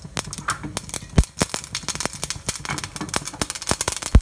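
Mustard seeds spluttering in hot oil in a small steel pan: a rapid, irregular crackle of sharp pops, with two louder pops about three seconds apart. This is the popping that marks the oil as hot enough for tempering.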